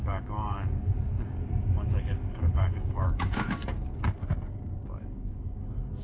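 Steady low road and tyre rumble inside a Tesla's cabin as it drives onto the highway exit ramp, with a quick cluster of sharp clicks about three and a half seconds in.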